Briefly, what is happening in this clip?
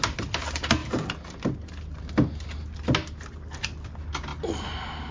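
Irregular clicks and knocks of something being handled in a small fishing boat.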